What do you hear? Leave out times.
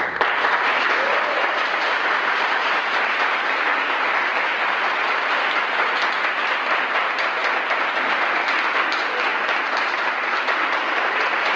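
Audience applauding.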